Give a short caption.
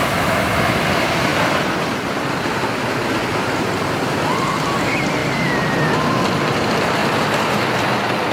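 Custom Coasters International wooden roller coaster train running over its wooden track: a loud, steady rumbling roar.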